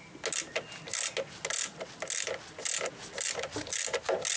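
Socket ratchet wrench clicking in short bursts, about twice a second, as its handle is swung back and forth to loosen the upper bolt of an auxiliary drive belt tensioner pulley.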